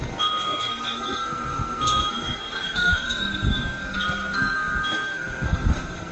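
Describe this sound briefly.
Chimes ringing: several clear tones sound at irregular moments and ring on, overlapping one another.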